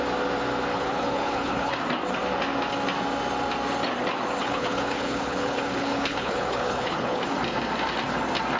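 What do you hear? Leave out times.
Sumitomo S260F2 hydraulic excavator running as its boom, arm and bucket are worked.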